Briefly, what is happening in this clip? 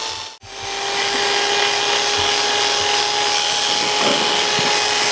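Electric hair clippers running with a steady hum while cutting a taper up the back of the neck.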